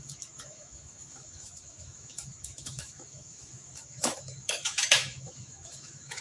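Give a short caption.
Cardboard box being handled and its flaps opened: scattered soft scrapes and taps of cardboard.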